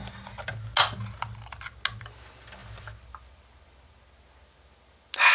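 Sharp clicks and light knocks of objects being handled, the loudest about a second in, dying away after about three seconds. A short hiss comes just before speech resumes near the end.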